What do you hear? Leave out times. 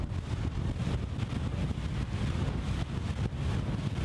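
Outboard motor of a small runabout running steadily at speed, with the rush of the wake and heavy wind buffeting on the microphone.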